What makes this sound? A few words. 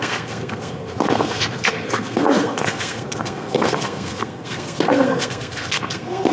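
tennis ball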